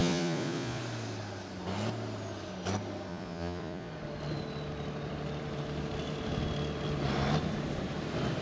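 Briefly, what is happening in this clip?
Hot Farm pulling tractor's turbocharged diesel engine running hard under load down the pull track, its pitch wavering.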